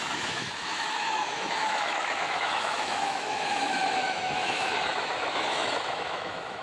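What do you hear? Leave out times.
Seibu Railway electric commuter train passing close by, its wheels clacking over rail joints in a steady rhythm, with a whine that falls in pitch as it goes past. The sound builds as it approaches and fades away as it recedes.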